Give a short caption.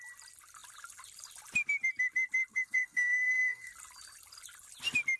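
Human whistled imitation of a Tanzanian bird's call.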